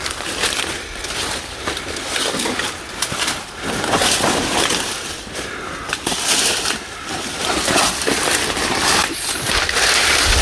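Saw palmetto fronds rustling and scraping, with dry leaf and pine-needle litter crackling underfoot as someone pushes on foot through dense scrub. The sound is an irregular run of crackles and swishes that swells and fades with each step.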